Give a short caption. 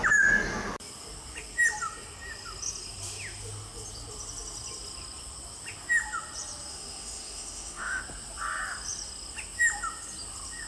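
Black-hooded oriole calling.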